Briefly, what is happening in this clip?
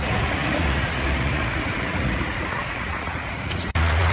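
Street noise picked up by a phone microphone, with road traffic and a low rumble.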